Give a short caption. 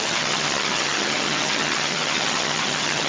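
Tall, narrow waterfall making a steady, even rush of falling water.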